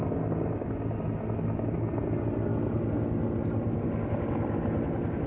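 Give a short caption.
Helicopter in flight nearby: a steady drone of engine and rotor, with a fast rotor pulse underneath.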